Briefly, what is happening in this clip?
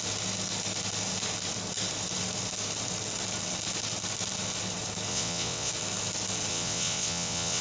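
Electric arc welding: the arc gives a continuous crackling sizzle, with a steady low hum beneath it.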